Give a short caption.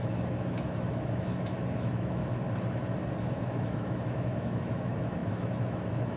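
Steady hum of a small electric motor with a constant hiss, unchanging throughout, with a few faint clicks.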